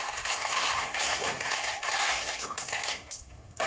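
Ice cubes sliding out of a plastic ice tray and clattering into a plastic tub of brine: a quick run of clinks and knocks for about three seconds. A second short clatter starts near the end.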